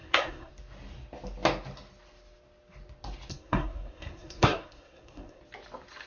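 Cardstock being creased along its score lines with a bone folder and folded up by hand: about four short, sharp paper swipes with quieter rustling between.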